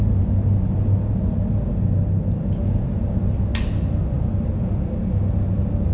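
A low, steady hum with faint scattered clicks, and one sharper click about three and a half seconds in.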